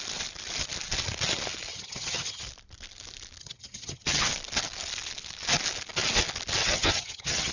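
Clear plastic packaging bag crinkling and rustling in hand as a squishy foam toy is unwrapped from it, in loud bursts with a short lull about two and a half seconds in.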